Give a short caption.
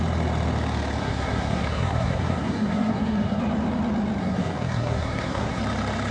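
Sturmgeschütz assault gun's engine idling with a deep, heavy hum, its pitch rising and falling a few times as it is revved.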